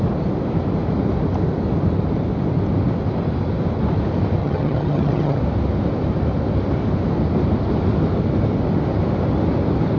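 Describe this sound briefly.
Freight cars of a mixed manifest train rolling past.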